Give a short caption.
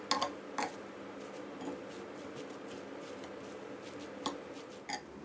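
Metal spoon tossing rice noodles with pork and herbs in a glass bowl: faint scattered clicks of the spoon against the glass and soft wet mixing sounds.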